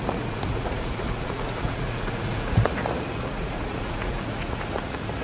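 Jeep Wrangler creeping down a rocky trail: a steady low engine hum under a constant crackle of small stones and gravel under the tyres, with a single thump a little past the middle.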